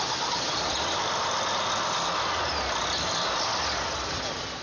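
Volvo truck diesel engine running at idle with a steady low rumble, fading out near the end.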